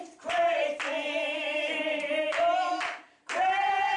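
A woman singing without accompaniment, holding long notes with a wavering vibrato and pausing briefly twice for breath, with some hand claps.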